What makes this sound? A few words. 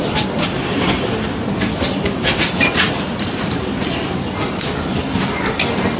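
animal calls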